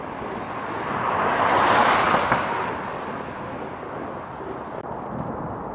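A car passing close by on the bridge roadway, its tyre noise swelling and fading over about two seconds, loudest about two seconds in.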